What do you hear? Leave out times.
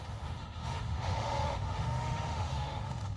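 Demolition-derby pickup trucks' engines running hard, revving up and down repeatedly as the trucks push against each other with wheels spinning.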